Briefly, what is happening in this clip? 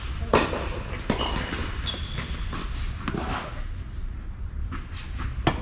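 Tennis balls struck by racquets during a doubles rally on an indoor court.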